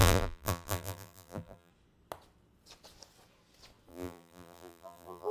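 A rapid run of loud knocks and thumps on a hardwood floor close to the microphone, about six in the first second and a half, then scattered lighter knocks and clicks as someone moves about on the floor.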